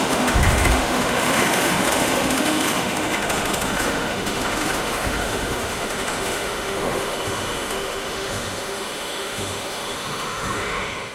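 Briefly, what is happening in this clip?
Dense mechanical clatter with scattered sharp clicks.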